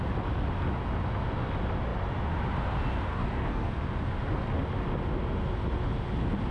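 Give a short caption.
Steady wind buffeting the microphone while riding along a main road, with traffic and road noise underneath.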